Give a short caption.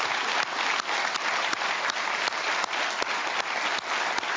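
Audience applauding, a long, steady round of clapping.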